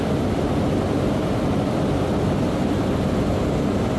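Misting fans blowing cooling water spray over the hippo pool: a steady, even low noise with no breaks or changes.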